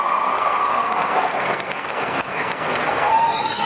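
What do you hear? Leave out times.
Audience cheering and applauding, with many high-pitched shouts and screams over the clapping.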